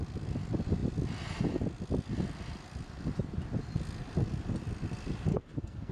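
Wind buffeting the microphone outdoors: an uneven low rumble with irregular gusts that rise and fall.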